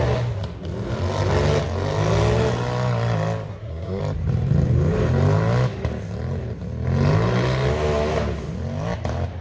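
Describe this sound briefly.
UTV engines revving hard on and off the throttle, pitch rising and falling again and again, as the machines climb a rocky hill course under load.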